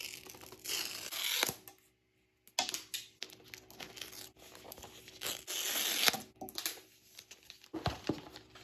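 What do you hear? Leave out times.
Plastic mailer packaging being torn open and crinkled, with paper and cardboard box packaging handled, in irregular bursts with pauses.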